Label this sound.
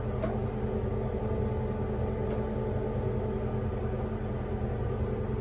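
mechanical hum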